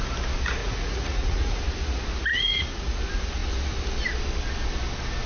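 A few short, high-pitched squeaky vocal noises made for a shark hand puppet, over a steady low hum. The clearest squeak comes about two seconds in and bends up then down.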